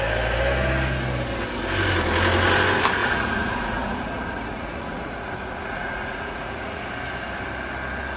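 A motor vehicle's engine rumble that swells and then fades away about three seconds in, leaving a steady low background noise.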